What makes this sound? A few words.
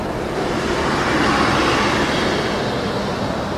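vehicle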